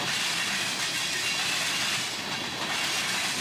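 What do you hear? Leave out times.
CN freight train's tank cars and boxcars rolling through a railroad junction, steel wheels banging over the crossing diamonds in an uneven clickety-clack, with a thin high wheel squeal at times.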